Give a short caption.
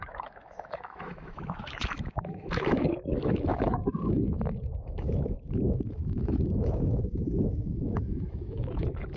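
Sea water splashing and sloshing around a swimmer's handheld camera at the surface.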